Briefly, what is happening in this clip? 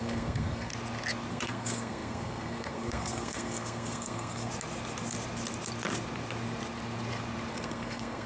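Scattered small metallic clicks and clinks of a hand driver and bolts being backed out of an aluminium automatic-transmission valve body and set down on the bench, over a steady low hum.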